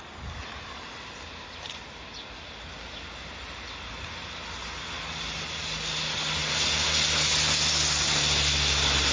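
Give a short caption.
Vehicles passing on a rain-wet road, tyres hissing on the wet surface with a low engine hum under the first.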